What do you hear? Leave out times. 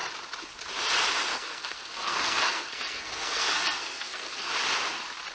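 Skis scraping over packed snow in a run of linked turns.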